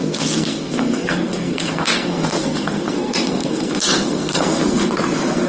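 Origami paper being folded and creased by hand on a table: soft rustling with a few sharp, short crinkles, the loudest about three and a half seconds in.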